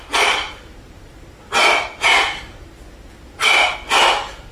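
A man's short, sharp forced exhalations through the mouth, one with each punch of a seated boxing ab exercise: three pairs of breaths, about two seconds apart.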